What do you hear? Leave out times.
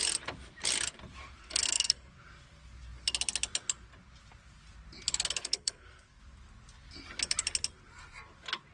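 Hand socket ratchet clicking in repeated bursts of quick strokes, with metal clinks of wrenches, as suspension bolts on a pickup's front end are turned.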